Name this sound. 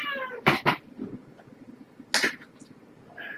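kitten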